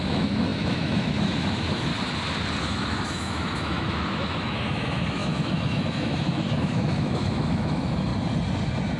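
Freight train of tank cars and covered hopper cars rolling past at close range: steady noise of steel wheels on rail with a faint, steady high whine, fading a little near the end.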